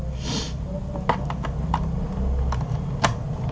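A few irregular clicks of computer-keyboard keys being pressed, over a steady low electrical hum; the sharpest click comes a little after two and a half seconds in.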